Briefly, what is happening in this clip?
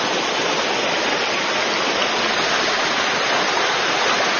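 A shallow stream runs over rock ledges in small cascades, with a steady rush and splash of water.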